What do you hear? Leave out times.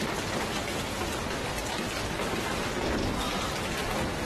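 Rain falling on rainforest foliage: a steady hiss scattered with many small drop ticks.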